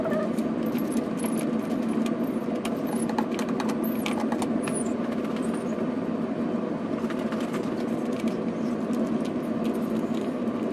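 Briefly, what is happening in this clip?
Light clicks and taps of a screwdriver and plastic lane guides being fitted onto pinball playfield posts, over a steady low hum.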